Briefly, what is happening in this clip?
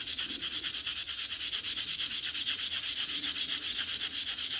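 Fine 120-grit sandpaper rubbed rapidly against the cane of a hand-made clarinet reed on a glass plate, thinning one side of the reed.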